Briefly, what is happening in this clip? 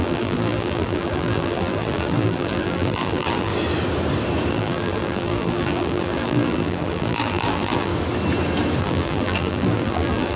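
HP-160AY one-colour pad printing machine cycling.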